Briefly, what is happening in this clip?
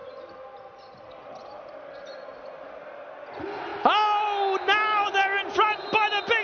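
Basketball arena crowd murmur.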